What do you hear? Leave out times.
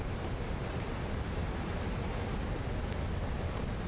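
Strong storm wind buffeting the microphone and a tent, a loud steady rushing noise.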